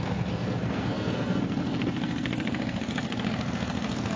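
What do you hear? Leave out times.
Classic cars' engines cruising slowly past at low revs, a loud, steady, deep engine rumble.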